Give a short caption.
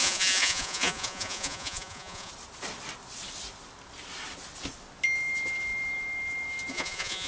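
Hand brush sweeping shattered glass into a plastic dustpan on a hard floor: uneven bursts of scraping and gritty clinking.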